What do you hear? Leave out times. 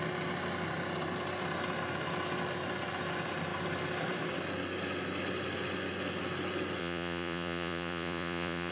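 New Holland tractors' diesel engines running steadily under load, pulling a trailed potato harvester and a potato trailer. The engine tone changes abruptly a few times.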